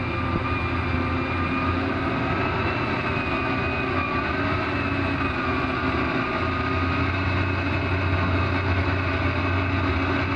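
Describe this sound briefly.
Large hydraulic crawler excavator working: its diesel engine runs steadily under load, with a whine from the hydraulics that wavers in pitch as the machine digs, swings and loads a dump truck.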